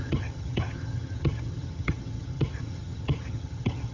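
About six faint, sharp ticks at uneven intervals: a stylus tip tapping on an iPad Pro's glass screen as drawing strokes begin and end.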